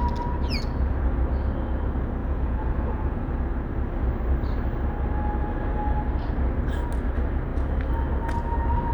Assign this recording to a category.
Soundscapes > Nature